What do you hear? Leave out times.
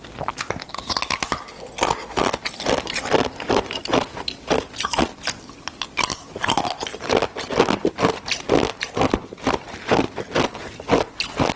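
Ice being bitten and crunched between the teeth, close to the microphone: a fast, steady run of sharp cracking crunches with chewing.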